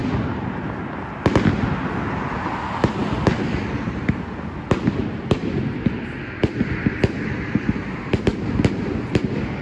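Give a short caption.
Fireworks going off in a continuous barrage.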